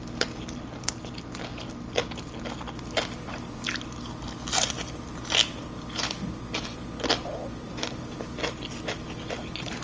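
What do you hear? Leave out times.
Close-miked chewing of sticky rice and crisp raw leafy greens, with sharp crunches and clicks at irregular intervals. A faint steady hum runs underneath.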